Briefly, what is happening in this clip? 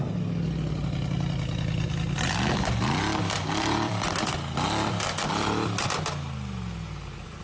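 Mercedes-AMG G63's twin-turbo V8 through a straight-through valvetronic exhaust with catless downpipes.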